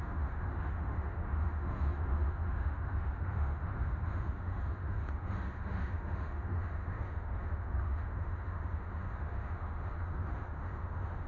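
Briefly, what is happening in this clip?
Coal train cars rolling past, a steady deep rumble and rush of steel wheels on rail.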